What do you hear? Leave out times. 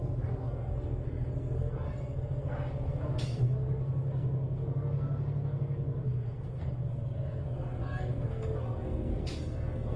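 Inside the cabin of a 2008 New Flyer D35LF transit bus under way: the heavy, steady rumble of its Cummins ISL diesel and Allison B400R transmission, the engine pitch rising and falling as the bus drives.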